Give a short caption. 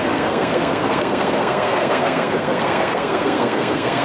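Freight cars of a long CN freight train rolling past close by: steel wheels clicking and rumbling on the rails in a steady, loud rush.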